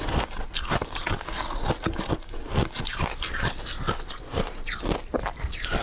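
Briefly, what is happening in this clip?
Chunks of ice crunched and chewed between the teeth, a steady, dense run of sharp cracks, with a metal spoon scraping and clinking against the plastic bowl now and then.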